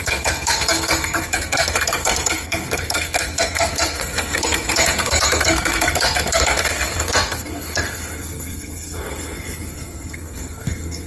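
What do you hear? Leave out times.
Wire whisk beating egg yolks and oil into mayonnaise by hand in a stainless steel pot.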